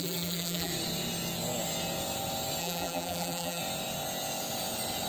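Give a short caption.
Compressed-air paint spray gun hissing steadily as black paint is sprayed, with a steady machine hum underneath.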